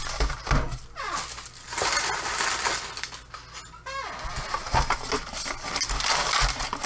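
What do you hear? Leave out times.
Foil wrapper of a baseball card pack being torn open and crinkled by gloved hands, with sharp crackles and rustles from handling the cardboard box and packs.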